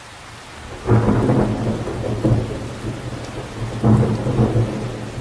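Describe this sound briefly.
Steady rain falling on water.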